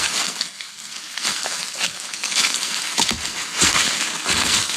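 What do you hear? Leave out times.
Footsteps crunching through dry leaf litter and undergrowth.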